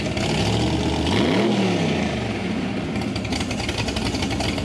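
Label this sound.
car engine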